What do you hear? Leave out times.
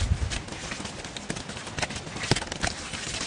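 Hands smearing and scraping wet mud plaster: a dense, rough rasping with many small scrapes and slaps.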